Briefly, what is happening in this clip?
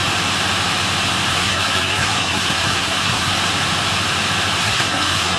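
Steady background hiss with a low hum underneath, unchanging throughout: room tone with no distinct event.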